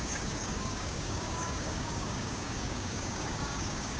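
Steady outdoor background noise, a low rumble with hiss, with a few faint, short, high bird chirps.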